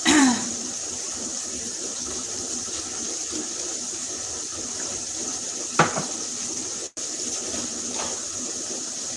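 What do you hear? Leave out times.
Ground beef frying in a pan, a steady soft sizzling hiss.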